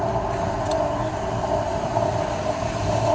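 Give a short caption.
Steady drone of a car driving slowly, heard inside the cabin: engine and tyre noise with a constant mid-pitched hum.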